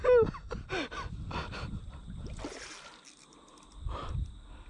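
A man gasping and breathing hard in excitement, with a short voiced exclamation right at the start. A low muffled rumble on the microphone about four seconds in.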